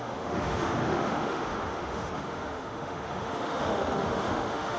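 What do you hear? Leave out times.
Rough sea surf breaking and washing up a pebble beach.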